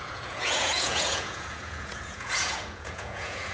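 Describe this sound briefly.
Traxxas Rustler VXL radio-controlled truck's brushless electric motor and tyres on a polished tile floor, speeding up and slowing down in repeated bursts.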